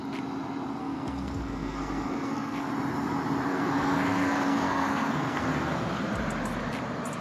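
International 9400 Eagle semi-truck pulling a loaded flatbed trailer, passing at highway speed: a steady diesel engine hum with tyre and road noise that grows louder to a peak about halfway through as it goes by, then eases off.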